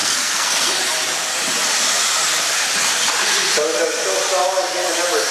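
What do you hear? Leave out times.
Electric 1/10-scale RC buggies of the 17.5-turn brushless class racing on a dirt track: a steady hiss of motors and tyres on dirt, with an occasional brief rising whine. Indistinct voices come in at times.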